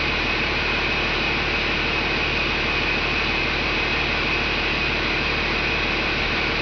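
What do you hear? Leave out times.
A 2013 PACCAR PX-8, an 8.3-litre inline-six diesel, running on a test stand.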